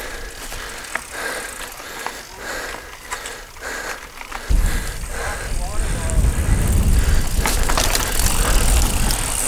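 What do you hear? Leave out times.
A mountain bike being ridden over rock and dirt trail, heard from a camera on the bike.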